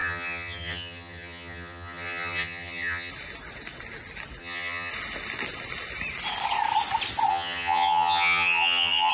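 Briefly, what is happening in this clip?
Evening bush chorus.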